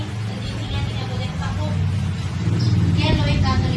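A steady low rumble, louder in the second half, with voices talking over it.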